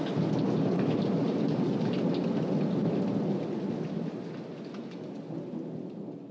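Rain falling with thunder rumbling, fading out steadily over the last few seconds.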